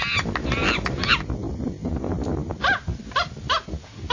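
Rhesus macaques calling: a burst of high, wavering screams, then a regular string of short calls about two or three a second from about three seconds in.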